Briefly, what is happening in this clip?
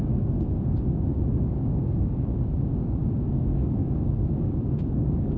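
Steady cabin noise of an Airbus A220 in flight, heard inside the cabin: an even, deep rush of airflow and its Pratt & Whitney PW1500G geared turbofan engines running at a constant setting.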